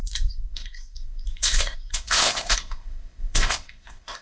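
Foil wrapper of a Panini Donruss Elite basketball card pack crinkling and tearing as it is ripped open by hand and the cards are pulled out. It comes as several crackly rustles, the longest in the middle and a short sharp one near the end.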